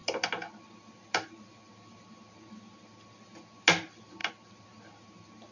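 A few sharp clicks and light knocks, a quick cluster near the start and the loudest a little past three and a half seconds in. This is a measuring caliper being slid and set against an acoustic guitar's neck to take its width.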